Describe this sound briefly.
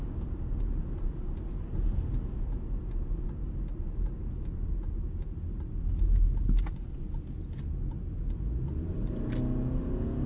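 Toyota Camry Hybrid on the move: a steady low rumble of road and drivetrain noise.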